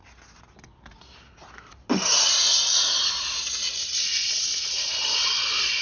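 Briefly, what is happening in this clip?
Soft rustle of a book page being turned.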